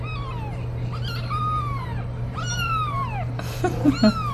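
Newborn Savannah kitten meowing four times, each a thin high call that rises then falls in pitch. A few short soft knocks sound near the end.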